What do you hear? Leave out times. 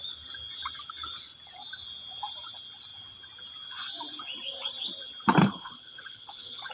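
Steady high-pitched insect chorus, with a few faint clicks and knocks.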